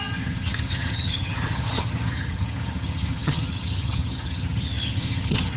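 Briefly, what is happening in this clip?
Dry, gritty sand lumps crunching and crumbling in bare hands, with grains and dust pouring and rustling down onto a sandy floor. A few sharp cracks stand out as lumps snap.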